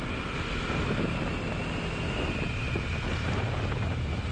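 Steady wind rushing over the action-camera microphone at riding speed, over the low running of a Bajaj Pulsar NS200 motorcycle's single-cylinder engine cruising on the road.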